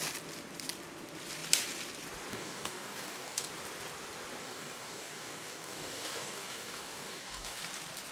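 Bare feet treading through dry forest leaf litter and twigs, with several sharp crackles, the loudest pair near the end, over a steady rushing background noise.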